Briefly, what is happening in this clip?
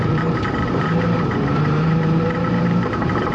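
Street stock race car's engine heard from inside the cockpit, rising and falling in pitch again and again as the throttle is opened down the straights and lifted into the turns. A steady high whine runs over it.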